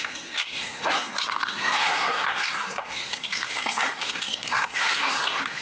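Playing cards and cardboard card boxes handled rapidly: irregular rustling and scraping with quick clicks and taps.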